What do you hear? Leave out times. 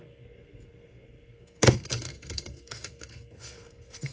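A deck of tarot cards being shuffled by hand: irregular bursts of quick card flicks and taps, with short pauses between.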